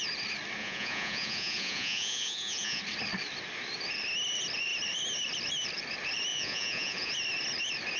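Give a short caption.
Wind rushing over a camera mounted on a moving motorcycle, with a high whistle that wavers up and down in pitch.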